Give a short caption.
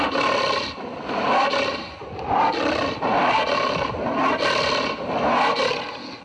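Anteater sounds.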